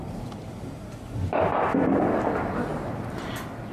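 Two loud bangs of weapon fire about half a second apart, each trailing off slowly, over a steady low background.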